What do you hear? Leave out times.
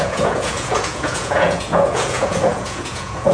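Brunswick automatic pinsetter running, with a silencer fitted to its pinwheel: steady machinery noise with irregular clunks and knocks as it handles and sets the pins.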